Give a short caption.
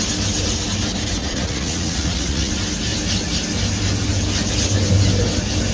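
800-grit wet-and-dry paper on a hand sanding block, wet-sanding a plastic headlight lens with steady back-and-forth rubbing strokes. This grit stage takes out the scratches left by the 400-grit paper.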